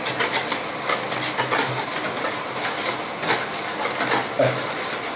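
Wire whisk stirring a thin yeast batter in a plastic bowl: irregular soft clicks of the wires against the bowl wall with wet swishing between them.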